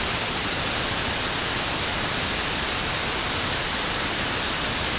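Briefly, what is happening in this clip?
Steady, loud hiss of a 7-tonne-class liquid-propellant rocket engine.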